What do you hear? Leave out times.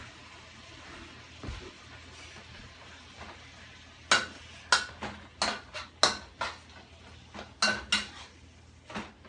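Cured pork sizzling as it fries in a wok.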